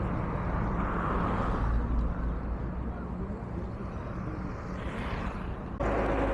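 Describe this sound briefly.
Heavy highway traffic passing close by: a tanker lorry, a long-distance coach and trucks, with engine drone and tyre rush.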